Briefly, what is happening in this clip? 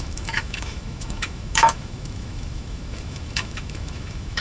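Scattered small clicks and taps of a screw, nut and small tool handled against 3D-printed plastic parts during hand assembly.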